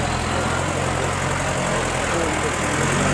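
Toyota Land Cruiser 75's diesel engine running at low revs. About three seconds in, its revs and loudness rise as the truck moves off.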